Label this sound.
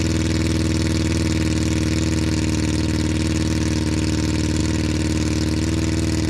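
motorcycle engine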